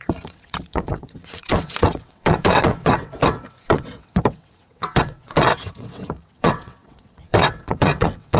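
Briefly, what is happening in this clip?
Cleaver chopping raw chicken on a wooden chopping block: repeated sharp chops in quick, irregular runs.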